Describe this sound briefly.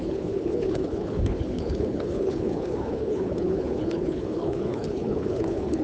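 A large flock of feral pigeons cooing, many coos overlapping into a steady continuous chorus, with short clicks here and there.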